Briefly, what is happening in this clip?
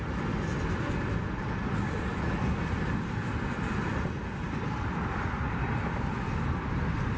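Freight cars of a CSX freight train rolling past close by: a steady rumble of steel wheels on rail, with a run of clicks from the wheels crossing rail joints.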